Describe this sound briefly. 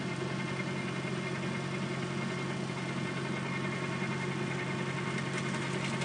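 Small tractor's engine running steadily under load, driving an AGR Leopar 10 flail mulcher through pruned orchard branches.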